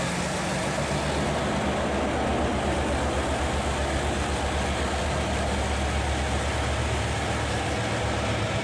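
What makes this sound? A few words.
diesel locomotive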